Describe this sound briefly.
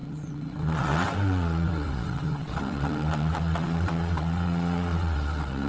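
Small car engine running through aftermarket dual exhaust tips.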